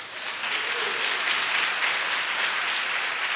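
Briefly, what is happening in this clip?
A large audience applauding.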